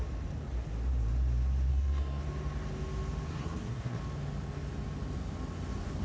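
Car driving in the rain, heard from inside the cabin: a steady low rumble of engine and tyres with a faint engine hum.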